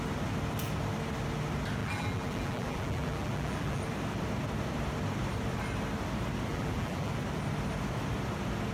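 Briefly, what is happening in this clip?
Steady industrial machinery noise of a sinter plant floor.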